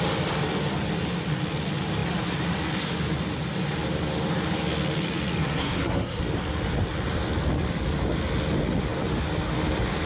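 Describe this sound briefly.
Twin-turboprop aircraft taxiing, its engines and propellers running with a steady drone.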